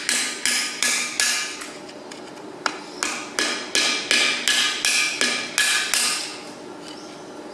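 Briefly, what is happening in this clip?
Steady hammer blows on a steel drift set against a cylinder liner in a Perkins tractor engine's cast-iron block, driving the liner down out of its bore.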